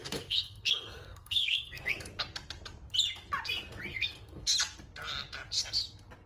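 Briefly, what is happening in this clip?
Budgerigar chattering and warbling in short high chirps, with runs of rapid clicks, while it pecks at a small plastic figure.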